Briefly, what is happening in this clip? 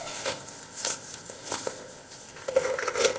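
Hands at work on a steering rack.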